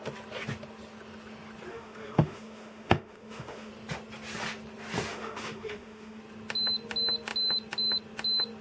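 Redmond multicooker lid snapped shut with two sharp clicks, then five short high beeps about two-thirds of the way in as its panel buttons are pressed to set the cooking time.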